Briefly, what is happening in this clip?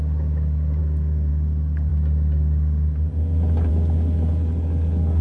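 Kobelco mini excavator's diesel engine running steadily while it backfills soil around a buried water tank, with occasional short clunks.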